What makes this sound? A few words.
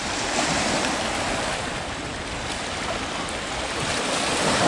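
waves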